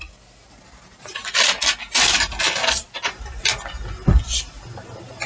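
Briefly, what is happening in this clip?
Rustling, scraping handling noises as things are rummaged through.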